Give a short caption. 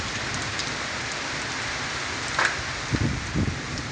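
Storm rain and wind making a steady hiss.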